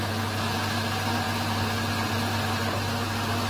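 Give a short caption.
Cecotec jug blender running at full power, blending frozen berries, apple, oats and water into a smoothie.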